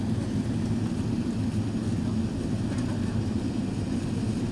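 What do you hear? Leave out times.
Steady low-pitched cabin noise inside an Airbus A380 on final approach: engine and airflow noise heard through the fuselage, even and unbroken.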